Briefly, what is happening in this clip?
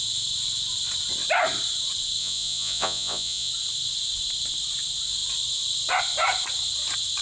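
Steady high-pitched chorus of insects.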